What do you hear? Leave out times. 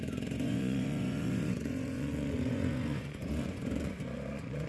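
Enduro dirt bike engines revving on a steep hill climb, the pitch surging up and dropping back in repeated bursts over a steady running note.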